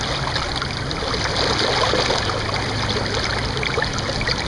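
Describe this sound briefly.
River current flowing and rippling around a wading angler's legs, a steady watery rush.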